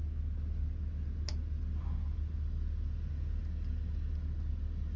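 Steady low machinery drone, with one sharp click about one and a half seconds in as a wire connector is pushed back onto the engine's cooling-water temperature transmitter.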